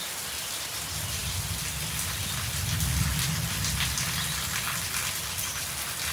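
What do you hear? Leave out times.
Steady rain falling on corrugated metal roofs and a wet concrete yard, with scattered close drips.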